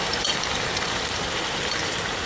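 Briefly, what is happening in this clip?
Meat sizzling in hot oil with fried shallots in a small clay pot, stirred with a utensil.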